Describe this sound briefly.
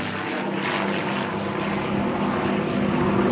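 The de Havilland Mosquito's twin Rolls-Royce Merlin V-12 engines and propellers pass at high speed several times. The engine note swells as the aircraft comes in and drops in pitch as it goes by.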